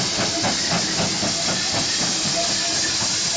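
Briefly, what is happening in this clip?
GWR steam locomotive departing with a train: exhaust beats that quicken until they merge into a steady hiss of steam.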